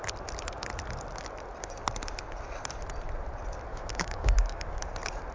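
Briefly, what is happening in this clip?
Metal shovel scraping and scooping wet mud from a plastic bucket and dropping it onto snow.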